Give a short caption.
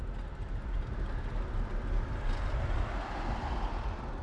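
Wind rushing over a bicycle-mounted GoPro microphone, with a heavy low rumble from the ride.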